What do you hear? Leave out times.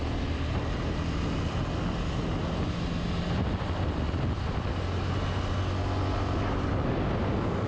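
Honda CB 250F Twister's single-cylinder engine running steadily under way, its pitch rising and falling a few times with the throttle, over a steady rush of wind noise.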